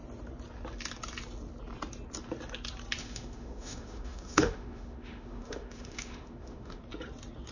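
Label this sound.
packing tape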